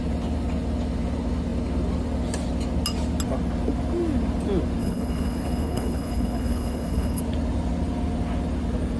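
Steady low machine hum, a motor or engine running without change, with light clinks of a metal fork against a ceramic bowl about two and a half and three seconds in.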